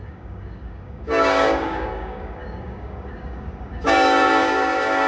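Locomotive air horn sounding a short blast about a second in, then a long blast that starts near the end, over a steady low rumble of the train.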